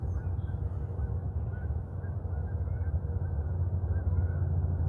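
Outdoor background with a steady low noise and faint short bird calls from far off, repeated every second or so.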